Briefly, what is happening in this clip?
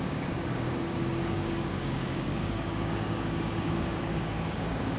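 Steady industrial machine hum with a constant tone, from a horizontal hydraulic baler and its feed conveyor running.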